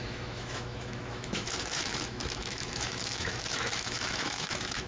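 Plastic wrapping around a gallon jug of way oil crinkling as it is handled, starting about one and a half seconds in and going on in irregular crackles.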